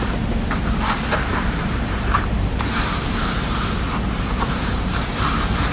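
Hands handling a rotisserie chicken in a black plastic takeout tray: faint scratching and rubbing of fingers on the plastic and the skin, with a few small clicks at first and denser rustling in the second half.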